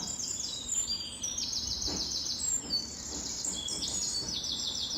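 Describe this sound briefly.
Birds chirping and calling outdoors, many short calls and trills overlapping.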